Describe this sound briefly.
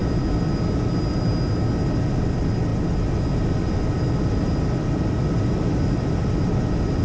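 Helicopter in flight: steady, loud rotor and engine noise with thin high whines running over it.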